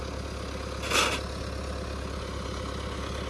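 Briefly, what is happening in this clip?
Heavy vehicle engine idling steadily.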